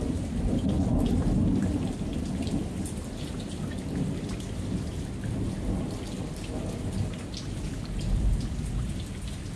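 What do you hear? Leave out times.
Steady rain falling, with drops ticking, under rolling thunder.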